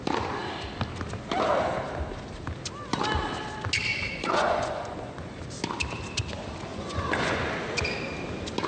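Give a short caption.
A long tennis rally.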